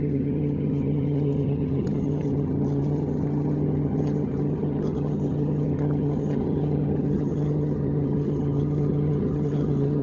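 An engine running steadily at a constant idle, a steady hum over an even low throb.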